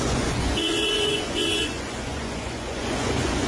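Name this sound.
vehicle horn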